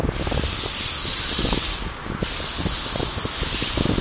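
A loud high-pitched hiss that starts shortly in, drops out briefly about halfway through and comes back, over irregular low knocks.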